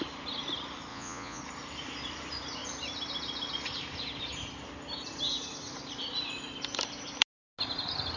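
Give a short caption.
Several small songbirds singing and chirping, with rapid trills and quick runs of high repeated notes, over a faint steady hum.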